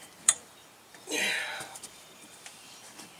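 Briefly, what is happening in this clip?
A man moving on a travel trailer's roof and rear ladder.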